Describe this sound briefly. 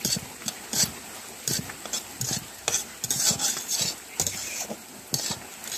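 Semolina upma being stirred in a pan on the heat: a utensil scrapes and knocks against the pan in short, irregular strokes over a faint sizzle. This is the last couple of minutes of stirring before the dish comes off the heat.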